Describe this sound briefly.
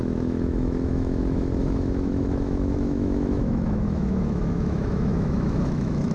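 Racing kart engine running hard through a practice lap.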